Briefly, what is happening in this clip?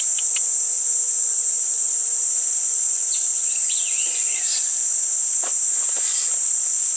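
A steady, high-pitched drone of insects in summer woods, unbroken throughout. A few faint clicks and rustles of the cable snare being handled sound beneath it.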